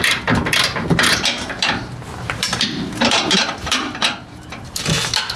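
Ratchet wrench clicking in short, uneven strokes, with metal tool clinks, as bolts on the front strut assembly are tightened.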